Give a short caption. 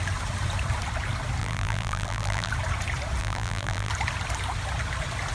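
Shallow creek water running steadily through a concrete culvert, a continuous babble with small splashes over a low rumble.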